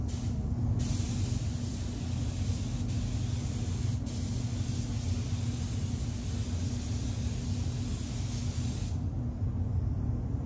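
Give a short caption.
Paint spray gun hissing as a truck's wheel tub is sprayed, the hiss stopping briefly each time the trigger is let off.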